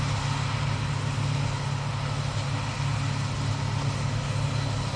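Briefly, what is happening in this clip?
A steady, low mechanical hum with an even wash of noise above it, unchanging throughout.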